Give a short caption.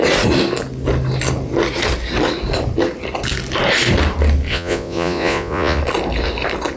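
Close-miked eating of a fried-fish and lettuce sandwich: steady chewing with wet mouth clicks and crunching bites. A few louder crunches stand out, about four of them spread through the stretch.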